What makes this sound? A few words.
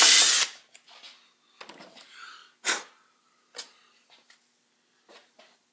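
power drill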